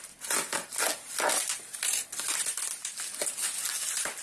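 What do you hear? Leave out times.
Plastic bubble wrap crinkling and crackling in irregular bursts as a parcel is pulled open by hand.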